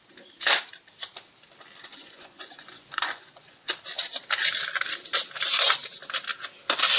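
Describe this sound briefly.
Hands handling and working on a disposable camera's plastic body.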